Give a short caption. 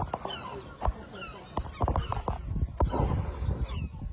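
Outdoor birds chirping repeatedly in short calls.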